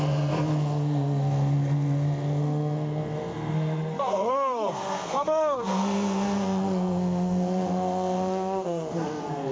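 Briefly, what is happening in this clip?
Rally car engine driven hard, its pitch climbing and dropping repeatedly as it works up through the gears and lifts off between them.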